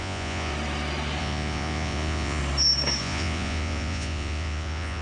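An engine running steadily with a low hum, and a brief high squeal about two and a half seconds in.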